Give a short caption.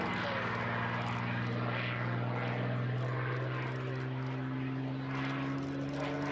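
Supermarine Spitfire Mk XVI's Packard-built Merlin V12 engine and propeller droning steadily as the fighter flies a display pass overhead.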